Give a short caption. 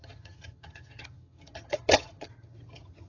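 Hard plastic parts of a children's bug-viewer container being handled.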